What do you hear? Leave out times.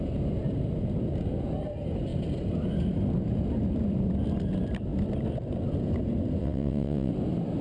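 Roller coaster on-ride sound: a loud, steady rush of wind on the microphone over the rumble of the train running along its steel track through the inversions.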